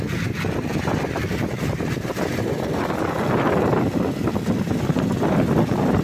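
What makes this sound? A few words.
motorcycle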